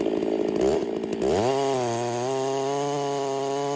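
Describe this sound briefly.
Stihl 660 two-stroke chainsaw on a chainsaw mill with a 30-inch bar.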